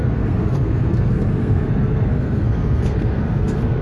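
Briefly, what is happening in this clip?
Airbus A350 cabin noise heard from a window seat in flight: a steady low rumble of airflow and engines.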